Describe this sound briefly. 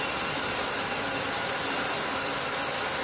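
Gravity-feed compressed-air spray gun spraying car paint onto a door panel: a steady air hiss.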